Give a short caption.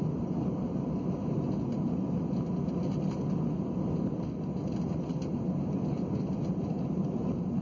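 Steady jet engine and cabin noise heard from inside an Airbus A320-family airliner as it taxis: a low, even rumble with a faint steady whine above it.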